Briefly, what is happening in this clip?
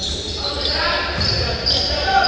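A basketball being dribbled on a hardwood gym floor during a game, with players' voices calling out, all echoing in a large hall.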